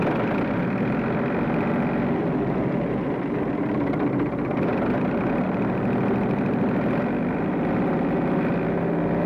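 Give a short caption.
Several farm tractor engines running together while pulling tillage implements through a field.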